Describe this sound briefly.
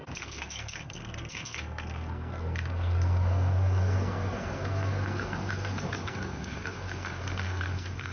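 Aerosol spray-paint can.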